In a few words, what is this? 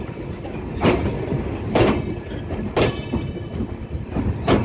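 train wheels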